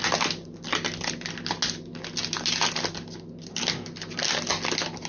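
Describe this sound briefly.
Foil booster pack wrappers crinkling and tearing as packs are handled and opened, a dense run of crackles in short spells with brief pauses.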